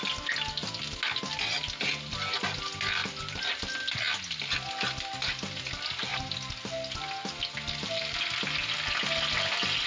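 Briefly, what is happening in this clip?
Chopped garlic, onion and tomato sizzling in hot oil in a wok, with frequent sharp clicks and scrapes of a utensil stirring against the pan.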